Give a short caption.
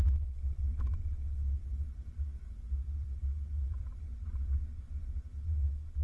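Toyota off-road vehicle crawling slowly over a rough, muddy trail, heard from its hood.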